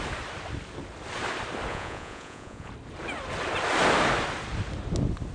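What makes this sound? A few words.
waves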